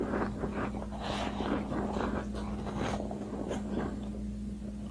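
A mouthful of soft, finely shaved ice being chewed close to the microphone: small, irregular, quiet crunches, with a steady low hum underneath.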